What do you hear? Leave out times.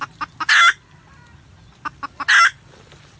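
Red junglefowl hen cackling.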